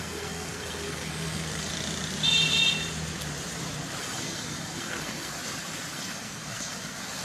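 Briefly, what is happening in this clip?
An engine running steadily with a low hum, its pitch drifting slightly.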